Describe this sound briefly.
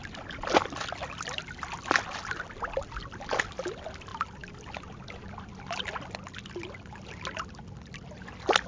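Small waves lapping and splashing irregularly against the rocks at the water's edge.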